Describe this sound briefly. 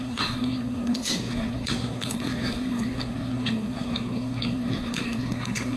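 Close-miked chewing of a smoked burger.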